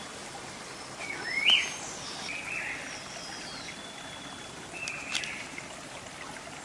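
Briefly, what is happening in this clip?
A bird calling in the forest: four short calls that rise in pitch.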